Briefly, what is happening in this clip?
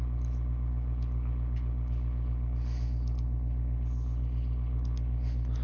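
Steady low electrical hum on the recording, with a few faint mouse clicks scattered through it and a couple of soft breaths.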